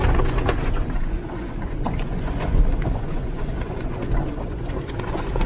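Small CLC Pocketship sailboat underway, heard from inside its cabin: a steady wash of water and wind noise with scattered knocks and rattles.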